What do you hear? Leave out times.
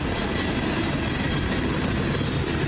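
Freight cars rolling past close by, a steady rumble and clatter of wheels on rail.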